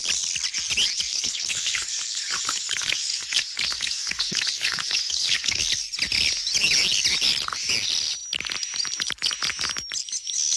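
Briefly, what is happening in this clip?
Recorded swiftlet calls played back as a swiftlet-house lure: an old-style ('jadul') swiftlet call track layered with a call-and-roost ('panggil inap') track, giving a dense, rapid high chirping and twittering.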